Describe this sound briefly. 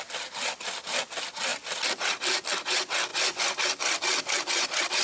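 Improvised bow saw, a steel bow-saw blade tensioned in a bent green-branch frame, cutting through a beech branch with fast, even back-and-forth strokes.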